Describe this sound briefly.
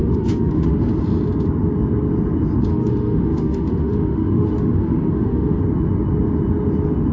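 Steady cabin noise inside a Boeing 737 MAX 8 heard from a window seat: a constant rumble from its CFM LEAP-1B turbofan engines and airflow, with a steady hum.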